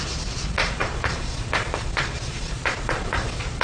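Writing on a lecture board: short, sharp strokes and taps at an irregular two or three a second, over a faint steady low hum.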